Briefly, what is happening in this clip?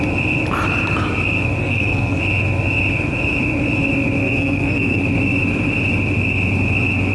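Crickets chirping in a steady, even rhythm of repeated chirps, with a low steady hum underneath.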